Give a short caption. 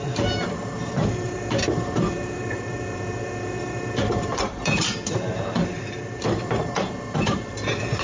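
An ironworker's notcher biting through steel plate in a run of sharp metallic snaps at irregular intervals as a bracket is trimmed a nibble at a time, with the machine's motor humming steadily underneath.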